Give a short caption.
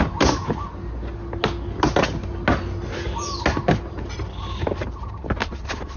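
Plastic scooter body panels knocking and clicking as the inner leg-shield cover is pressed and worked into place: a run of irregular sharp clicks and taps.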